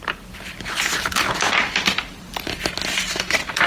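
Pages of a hardcover picture book being opened and turned by hand: irregular paper rustling and crinkling with a few sharper flicks.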